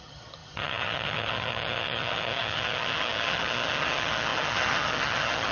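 A minibus driving past on a paved road: engine and tyre noise that starts suddenly about a second in, swells as the vehicle comes by and begins to fade near the end.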